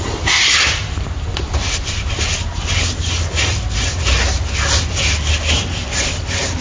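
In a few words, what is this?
paintbrush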